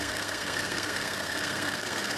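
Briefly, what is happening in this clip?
Industrial lockstitch sewing machine running steadily at speed, its needle stitching rapidly with a steady motor hum, sewing a line of shirring with elastic thread on the bobbin.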